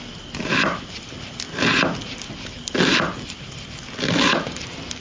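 Knife shredding a head of cabbage: four cuts a little over a second apart, each a short crunch ending in a sharp knock.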